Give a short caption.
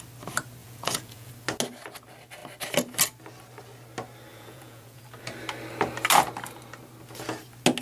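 Plastic plugs and a plug adapter clicking and rattling against a wall outlet as they are handled, pulled and pushed in.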